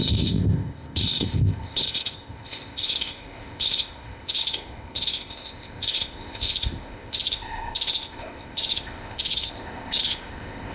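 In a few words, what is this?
animal chirp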